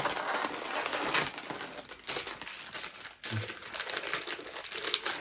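Plastic snack packets crinkling and rustling as they are pulled from a basket and handled.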